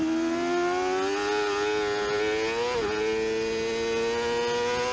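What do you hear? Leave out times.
Yamaha R6 inline-four engine screaming at high revs under hard acceleration, with wind rush.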